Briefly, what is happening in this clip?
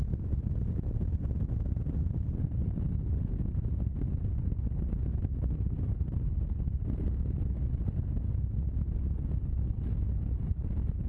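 Wind buffeting the microphone of a motorcycle-mounted camera at steady road speed, blended with the Honda Varadero's V-twin engine running underneath. The rush is steady and even throughout.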